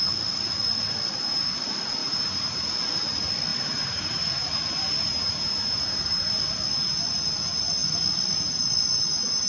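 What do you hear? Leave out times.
Insects droning a steady high-pitched tone.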